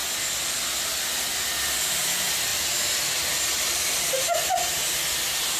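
Corded hot air brush (dryer brush) blowing with a steady hiss while styling hair. Two short, rising squeaks come about four seconds in.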